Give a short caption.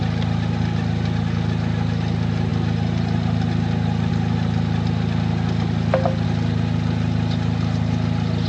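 Valmet 500 tractor's diesel engine idling steadily.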